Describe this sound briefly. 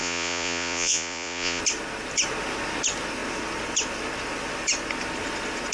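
Newly hatched bird chick peeping.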